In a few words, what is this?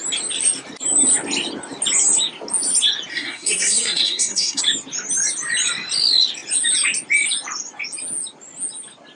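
songbird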